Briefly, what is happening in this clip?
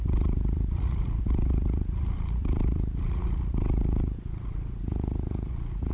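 A domestic cat purring close to the microphone.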